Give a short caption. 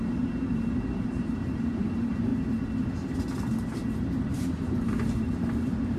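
Toronto subway train on TTC Line 1 running, heard from inside the car: a steady low rumble with a faint steady whine above it.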